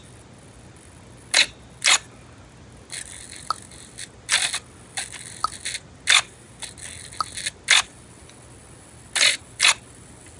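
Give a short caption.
Sharp clicks from the throttle linkage of a twin-engine nitro RC car being worked by hand.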